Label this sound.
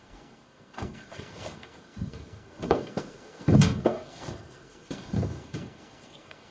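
handling noise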